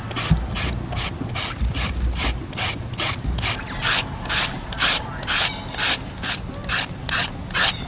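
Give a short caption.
Plastic-handled julienne peeler with a serrated blade shredding an unripe green fruit into strips.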